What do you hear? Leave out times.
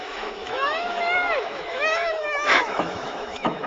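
High-pitched wordless vocalizing, likely a young child's: two drawn-out calls that rise and fall in pitch.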